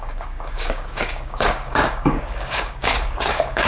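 A deck of tarot cards being shuffled and handled in the hands: a string of faint, irregular card snaps and flicks.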